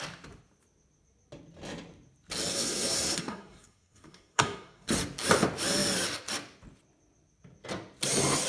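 Cordless drill/driver running in several short bursts with its motor changing pitch, driving screws back into the sheet-metal bottom edge of a washing machine's front panel.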